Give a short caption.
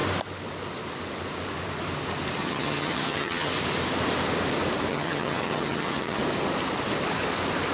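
A large lake freighter's machinery drones in a steady low hum as the ship passes close by, under a broad wash of wind and water noise.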